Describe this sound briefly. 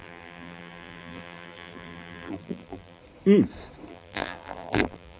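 Butane torch lighter clicked on.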